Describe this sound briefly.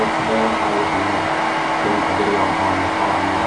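Handheld hair dryer running steadily, blowing on hair.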